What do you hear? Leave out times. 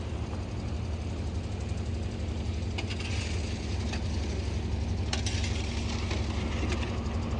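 An engine or machine running steadily, with a low rumble and a steady hum, and a few sharp clicks.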